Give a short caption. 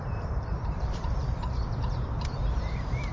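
Songbirds chirping and trilling over a steady low rumble.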